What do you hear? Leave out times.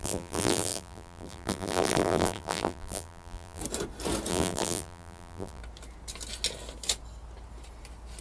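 Camping stove parts and small metal gas adapters being handled and set down on a table: irregular clicks, clinks and rustling in scattered bursts, with a few sharp clicks standing out.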